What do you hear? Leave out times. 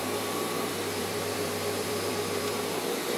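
Vacuum cleaner running steadily, over a steady low hum.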